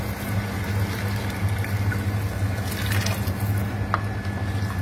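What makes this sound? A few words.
water pouring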